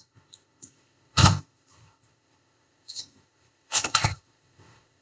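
Scattered computer keyboard keystrokes as numbers are typed into a spreadsheet-style grid: a few soft taps, a louder press about one and a half seconds in, and a quick double stroke at about four seconds.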